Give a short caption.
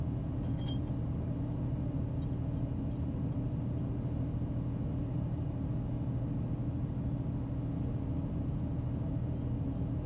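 An engine running steadily at one constant speed: an even, low hum that does not change, with a few faint light clicks over it.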